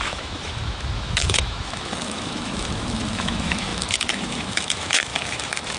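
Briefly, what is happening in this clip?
Campfire of split kindling stacked in a teepee, crackling and popping.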